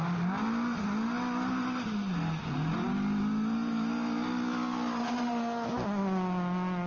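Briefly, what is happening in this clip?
Tuned Volvo rally cars driven hard, engines revving high. The pitch climbs and drops sharply at each gear change and swoops down as cars pass close by, several times over.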